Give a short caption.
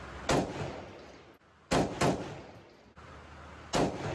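Shots from an M1A, a semi-automatic rifle in 7.62x51 / .308, fired one at a time from a bench rest.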